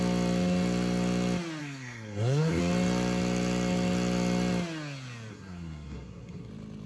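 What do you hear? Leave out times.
Mitsubishi TL261 26cc two-stroke brush cutter engine revved repeatedly in a test run just after starting.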